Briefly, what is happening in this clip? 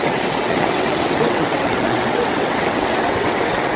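Muddy floodwater rushing fast across a submerged road in a steady, even roar of moving water.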